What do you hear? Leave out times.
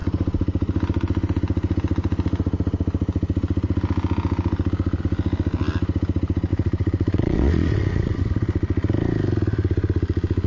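Enduro motorcycle engine running continuously under way, its pitch rising and falling several times as the throttle is worked.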